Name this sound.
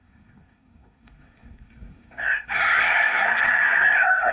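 rooster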